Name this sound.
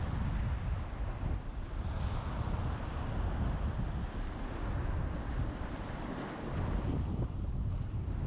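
ocean waves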